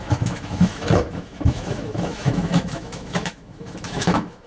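Cardboard shipping box being opened and handled: rustling and scraping with scattered knocks, the loudest about a second in.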